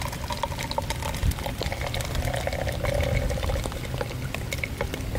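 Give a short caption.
Molten pine resin poured from an upturned tin into a sieve in a metal tube, with faint scattered small clicks and crackles.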